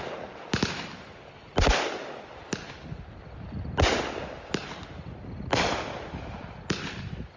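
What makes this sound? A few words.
fireworks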